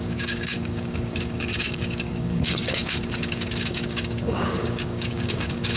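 Light plastic clicks and rattles of a Transformers Robots in Disguise Warriors-class Optimus Prime figure being handled, its parts worked by the fingers, in scattered bunches with the densest about half a second in and around three seconds in.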